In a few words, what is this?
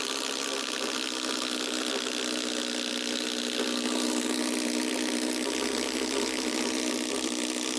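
impact driver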